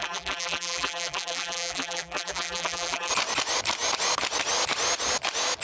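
Milwaukee cordless impact driver hammering without a break, a fast rattling train of impacts over its motor whine, as it runs out 10 mm bolts.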